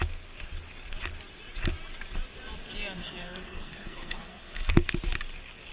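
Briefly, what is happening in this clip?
Wind buffeting a body-worn camera's microphone in irregular low thumps over the steady hiss of skis sliding on snow, with faint voices now and then.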